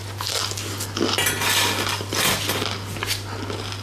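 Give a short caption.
Crisp crust of a freshly baked baguette crackling in several bursts as gloved hands break it apart.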